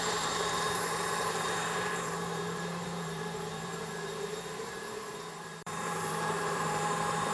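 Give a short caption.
KitchenAid stand mixer running steadily, its wire whisk beating eggs and sugar in a stainless-steel bowl until they turn thick and pale.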